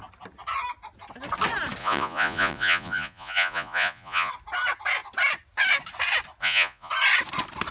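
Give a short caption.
Chickens clucking and squawking, many short calls overlapping in quick succession.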